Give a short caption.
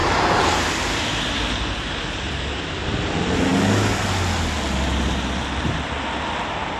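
Road traffic: cars driving past on a wet road.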